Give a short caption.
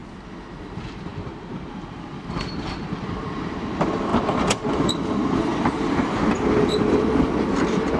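Skånetrafiken X61 electric multiple unit rolling past, building up as it approaches and fading as it goes. Its wheels click rapidly over rail joints and points, with a steady low hum and a few brief high-pitched wheel squeaks while it is closest.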